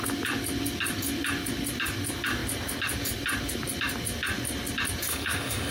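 Clock ticking faintly and evenly, about two ticks a second, over a faint steady hum.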